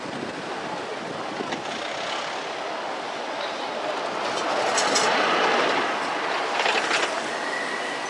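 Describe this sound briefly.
A city tram passing close by on street track.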